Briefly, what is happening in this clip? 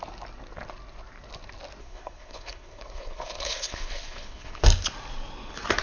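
Soda sipped through a straw from a large plastic fountain cup.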